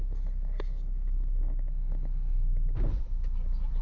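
Steady low rumble inside a BMW 4 Series convertible's cabin, with a few light clicks and a burst of mechanical noise starting about three seconds in.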